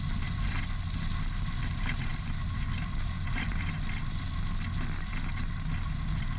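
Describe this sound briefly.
ATV engine running at a steady cruising speed, with its tyres rolling over a gravel road.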